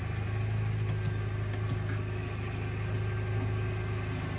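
Tractor engine running steadily at a constant pitch, driving a maize chopper through the PTO shaft at 540 rpm.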